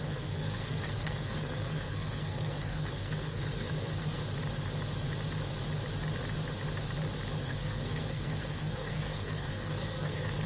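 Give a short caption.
Microlight aircraft's engine and propeller running steadily in flight. A loud, unchanging drone has a constant high whine above it.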